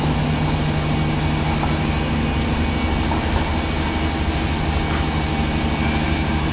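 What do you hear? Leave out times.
Hydraulically driven slag skimming machine running with a steady low mechanical drone as it slews its boom and skimming blade, with a few faint clicks.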